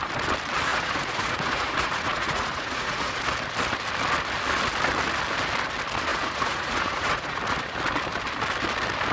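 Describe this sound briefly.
Rush of wind and wheel-and-rail rolling noise from the open doorway of a passenger coach running at speed.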